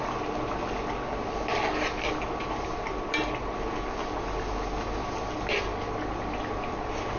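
Tamarind gravy with gram-flour pancake pieces simmering in a nonstick pan, stirred with a spoon that knocks against the pan three times.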